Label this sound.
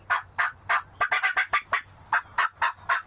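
turkey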